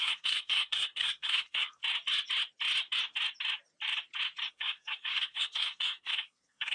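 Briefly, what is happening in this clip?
Chào chảo bulbul distress calls used as a trapping lure.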